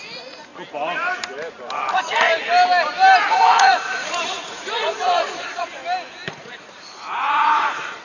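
Footballers shouting calls to each other on the pitch during play, the shouts loudest around the middle with a long call near the end, and a couple of sharp thuds of the ball being kicked.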